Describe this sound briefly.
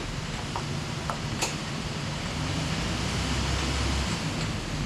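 2005 Ford pickup truck's engine running with road and wind noise as it drives, its pitch rising and falling a little.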